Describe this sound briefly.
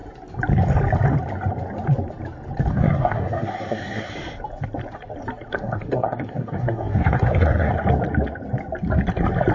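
Scuba diver breathing through a regulator underwater.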